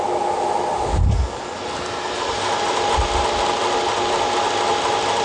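Washing machine's inverter-drive electric motor, run from a frequency converter, spinning fast with a steady whine and a rushing hiss that grows louder about one and a half seconds in. A low thump about a second in.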